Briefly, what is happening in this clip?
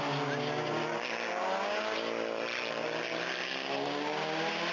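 Mitsubishi Lancer Evolution race car's engine revving hard through a corner, its pitch dropping and climbing again several times as it brakes, shifts and accelerates, with tyre squeal.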